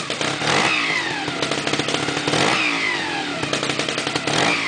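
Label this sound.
motorcycle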